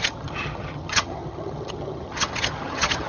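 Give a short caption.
Handguns being handled during a standoff.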